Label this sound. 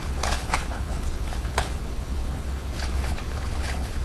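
rodents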